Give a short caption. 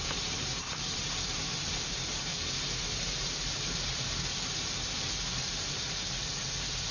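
Lean red-meat steak searing in oil in an iron frying pan: a steady, high sizzling hiss, with a low hum running underneath.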